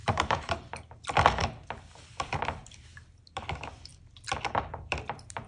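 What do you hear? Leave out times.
Stiff-bristle brush scrubbing a wet metal bottle opener with rapid back-and-forth strokes, in three long spells.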